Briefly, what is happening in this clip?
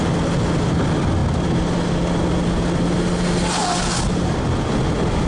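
Steady road and engine noise inside a moving car.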